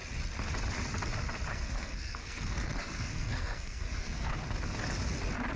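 Mountain bike riding down a dirt singletrack: wind rushing over the action camera's microphone, tyres rolling on dirt, and the bike rattling over bumps with irregular knocks.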